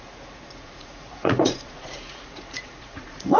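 A dog barking twice: a short bark about a second in, then a longer, pitched bark near the end.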